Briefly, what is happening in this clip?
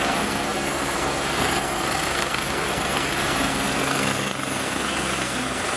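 Agusta A109E Power twin-turbine helicopter on the ground with its main rotor turning.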